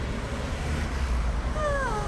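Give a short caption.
A sharp click with a short ping.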